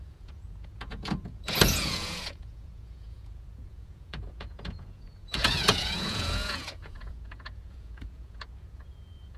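DeWalt cordless driver backing out 7 mm dash bolts, running in two bursts of about a second each with its motor pitch rising and falling. Light clicks and taps of plastic trim and fasteners come between the bursts.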